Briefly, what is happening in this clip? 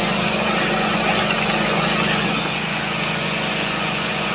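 Off-road vehicle engine pulling steadily in low gear over a rough forest track.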